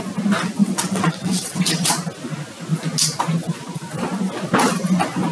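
Irregular light clicks and taps of laptop keyboard typing and paper handling at a desk, a few per second, over a steady low hum.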